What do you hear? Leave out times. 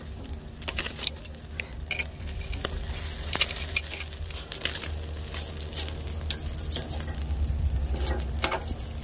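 Whole sea bass sizzling on a charcoal grill, with many sharp crackles and pops throughout and the odd clink of metal tongs on the grate.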